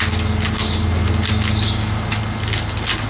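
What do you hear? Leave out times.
Rubik's Cube being turned by hand: irregular plastic clicks and clacks as its layers are twisted round, over a steady low hum.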